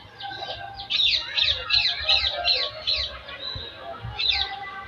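Small birds chirping: short, high, falling chirps, with a louder quick run of about four a second starting a little under one and a half seconds in, and a few more near the end.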